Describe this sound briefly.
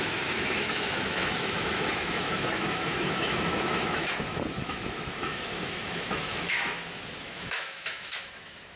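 GWR 4575 class 2-6-2T steam tank locomotive 5541 and its train of freight hopper wagons rolling across a level crossing, a steady loud rolling noise.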